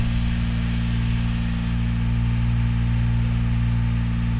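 Green APU auxiliary power unit's small diesel engine running steadily and smoothly on its first start, a low even hum. It is heard from the truck cab with the passenger door open and is super quiet, with none of the rappy sound some units have.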